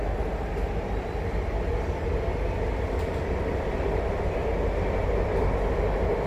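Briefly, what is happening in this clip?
Steady running noise of an MTR Tuen Ma Line China-made electric train, heard from inside the passenger car.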